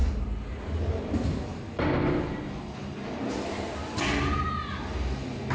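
A modular kitchen drawer holding a stainless-steel wire dish basket being pulled open and pushed shut: a series of sharp knocks and thuds, the loudest about one and a half seconds in, with a short ringing note after the knock about four seconds in.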